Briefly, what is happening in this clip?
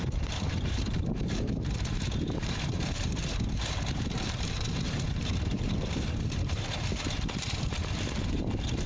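Steady wind rushing over the microphone of a camera riding on a moving bicycle, with the low rumble and occasional knocks of the tyres rolling over cobblestones.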